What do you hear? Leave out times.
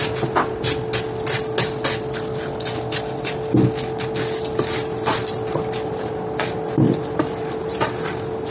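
Wooden spoon stirring wetted coarse tapioca in a stainless steel bowl: a run of quick light scrapes and clicks, with three louder knocks of the spoon against the bowl, over a steady faint hum.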